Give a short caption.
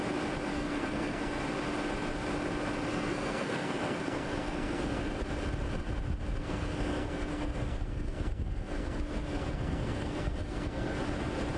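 Crane truck's Cummins ISX diesel engine running steadily while driving the hydraulics of its Altec telescopic crane as the boom swings and raises, with a steady droning tone throughout.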